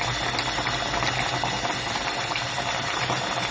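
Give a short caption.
Thick chili con carne of ground beef, beans, corn and tomato bubbling at a simmer in a pot on the stove, with many small irregular pops over a steady low hum.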